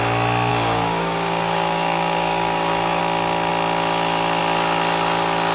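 Vogue Air 12-volt airbrush compressor running on its strongest setting with a steady electric hum. About half a second in, the airbrush starts hissing as air and paint spray through it, and the hiss continues alongside the compressor.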